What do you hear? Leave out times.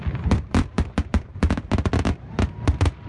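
Aerial fireworks shells bursting.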